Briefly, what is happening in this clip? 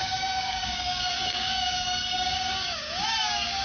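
Pluto 1.2 nano quadcopter's motors and propellers whining steadily in flight.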